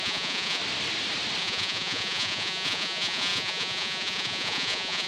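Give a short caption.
Steady, loud rushing hiss of running industrial machinery, a fan, conveyor and hydraulic baler, with no change in pitch or level and no separate knocks.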